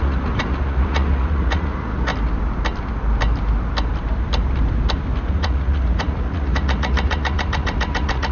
Early in the morning with yet empty streets, rhythmic traffic cicadas goes on.
Recorded with Soundman OKM on Zoom H2n